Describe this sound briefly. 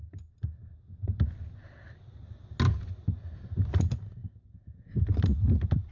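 Ratchet, socket extensions and 28 mm socket clicking and clanking in irregular knocks as the tight top fuel filter housing cap is worked loose.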